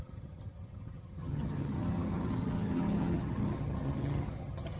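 A motor vehicle passing on the road, its engine swelling about one and a half seconds in and fading away over the next few seconds.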